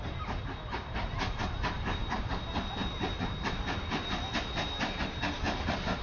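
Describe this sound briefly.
Denver & Rio Grande Western No. 491, a K-37 2-8-2 narrow-gauge steam locomotive, working steam as it pulls a ten-car train up a grade.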